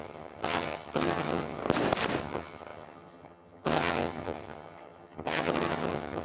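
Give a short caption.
Tropic Little Star, a small 240 g consumer firework battery, firing its shots one after another.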